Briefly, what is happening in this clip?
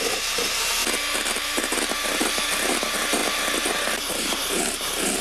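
Electric hand mixer running steadily, its beaters whipping egg whites in a stainless steel bowl up to stiff peaks.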